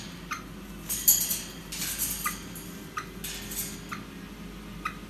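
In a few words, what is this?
birdseed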